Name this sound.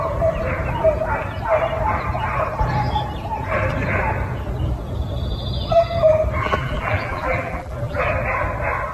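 hounds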